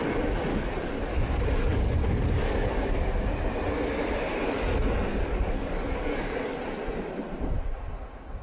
Wawrzyniaka, Gorzów Wielkopolski, Polska - SU42 train passing by
SU42 train after modernization passing by old railway station. The recording comes from a sound walk around the Zawarcie district. Sound captured with ZOOM H1.